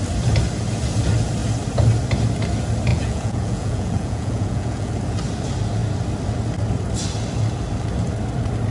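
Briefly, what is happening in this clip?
Bacon and egg fried rice frying in a hot pan.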